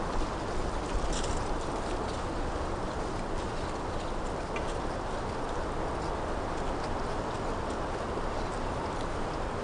Late evening recording at Birchen Copse on the edge of Woodcote. The recording is underpinned by the movement of the woodland canopy in the wind, the quiet rumbling drone of traffic on the A4074, trains on the Reading to Oxford mainline and planes high overhead. Piercing this are the rustles of small animals nearby, the creaking of trees in the breeze and an owl further into the woodland. Recorded using a spaced pair of Sennheiser 8020s at head height on an SD788T.